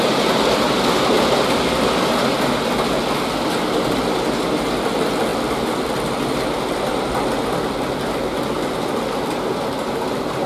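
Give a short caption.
Model freight train rolling around a layout behind a Fleischmann class 151 locomotive.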